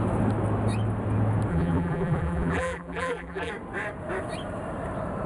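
A steady low hum cuts off about halfway through. Then a Muscovy duck gives five short quacks in quick succession, about two a second, with a few faint high peeps from ducklings before them.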